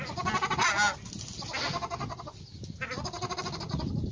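Waterfowl calling: a few short nasal honks in a row, the loudest about a second in.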